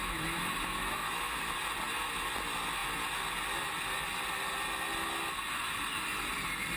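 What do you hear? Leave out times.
Dirt late model race car's V8 engine heard from inside the cockpit at racing speed, its pitch rising and falling.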